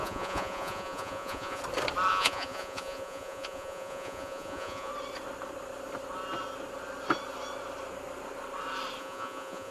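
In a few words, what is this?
animal calls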